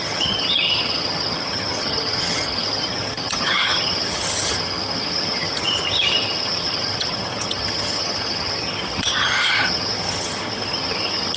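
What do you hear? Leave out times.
Insects trilling in a steady, high-pitched drone.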